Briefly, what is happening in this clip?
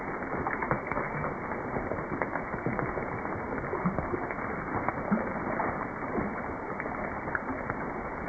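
Rain falling onto a pond's surface: a faint, steady patter of many small drops hitting the water.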